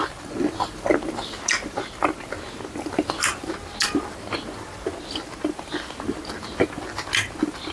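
A man eating with his fingers, picked up close by a lapel microphone: quiet chewing and mouth smacks, with scattered short sharp clicks from fingers picking food off a stainless steel plate.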